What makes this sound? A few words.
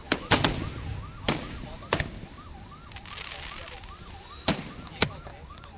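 fireworks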